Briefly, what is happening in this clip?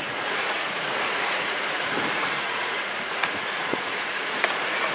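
A Toyota off-road vehicle driving slowly along a rough dirt track: a steady rush of tyre and road noise, with frequent small knocks and clicks from stones and ruts under the tyres.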